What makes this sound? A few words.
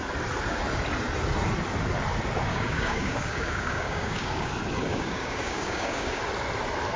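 stream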